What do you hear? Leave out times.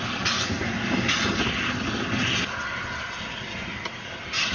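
Railway noise around a narrow-gauge train.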